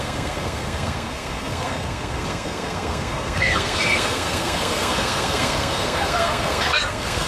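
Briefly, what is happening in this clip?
Ocean surf washing steadily in the shallows.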